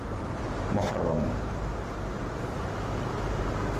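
Steady background rumble and hiss under a pause in a man's talk, broken about a second in by a brief vocal sound from him.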